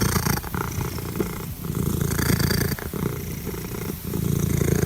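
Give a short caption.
Domestic cat purring faintly while being stroked on the head.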